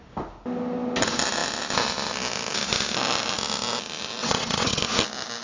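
Wire-feed (MIG) welder arc crackling steadily as it tack-welds the steel quick-attach mounts in place. The arc strikes a little over half a second in and runs for about five seconds.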